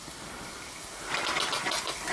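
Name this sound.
toy steam engine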